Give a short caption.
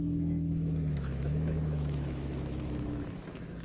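Engine of an off-road 4x4 heard from inside the cab as it drives through snow.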